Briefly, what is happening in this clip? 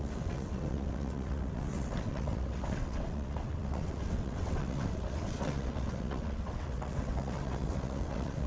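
CSX manifest freight train's cars rolling past close by: a steady rumble of steel wheels on rail, with clickety-clack as the wheels cross the rail joints.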